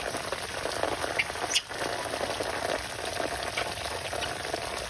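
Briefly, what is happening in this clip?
Heavy rain pouring steadily onto leaves, bamboo and waterlogged ground.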